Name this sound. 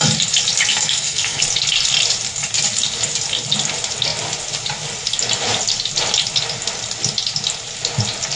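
frying food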